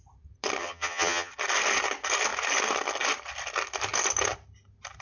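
Loose plastic Lego bricks clattering and rattling against each other and a plastic tub as hands stir through them. The rattling starts about half a second in and stops near the end.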